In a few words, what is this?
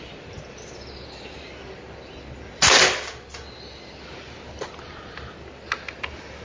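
air rifle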